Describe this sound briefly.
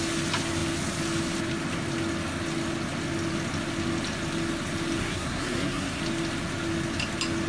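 Zucchini and bean sprouts frying in a wok.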